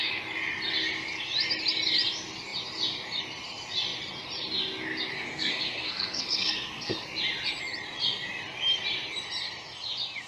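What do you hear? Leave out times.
Woodland birdsong.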